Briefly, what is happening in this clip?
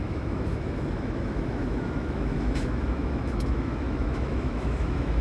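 Steady street traffic noise, a low rumble of passing cars, with a few faint clicks.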